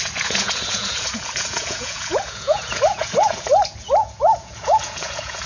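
Splashing in shallow muddy water, then a dog whining: a run of about nine short whines, each rising then falling, about three a second, from about one and a half seconds in until about five.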